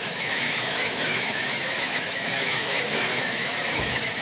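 Wing slot cars racing on a multi-lane track. Their electric motors whine high, the pitch rising and falling again and again as the cars speed up and brake, over a steady hiss.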